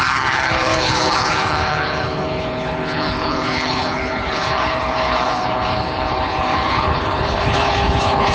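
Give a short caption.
Giant-scale radio-controlled PT-19 warbird model in flight, its motor and propeller buzzing steadily and sliding up and down in pitch as it passes and turns.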